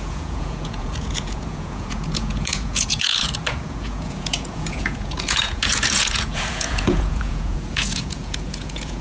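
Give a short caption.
A plastic jar of acrylic nail powder being opened and handled: quiet scattered clicks, rustles and crinkles.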